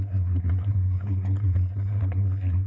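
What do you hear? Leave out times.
Loud, steady low rumble of a bicycle riding over wet pavement, the road vibration carried up the seat post into the mounted GoPro Hero 2 camera.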